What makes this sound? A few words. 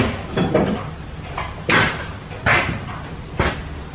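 knocking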